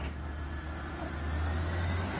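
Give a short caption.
JR East KiyaE193 'East-i D' diesel track-inspection train pulling away from a station: its diesel engines run with a deep steady drone.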